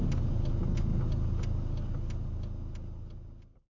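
A car's turn-signal or hazard indicator ticking steadily, about three clicks a second, over the low hum of the idling engine heard inside the cabin. It fades out and cuts off shortly before the end.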